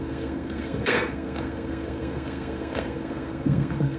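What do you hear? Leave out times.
Kitchen scissors and rolled yufka pastry sheets handled on a silicone mat: a few scattered snips and clicks.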